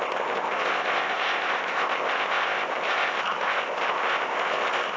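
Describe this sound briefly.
Steady rushing wind and tyre-on-road noise from a camera riding on a moving bicycle.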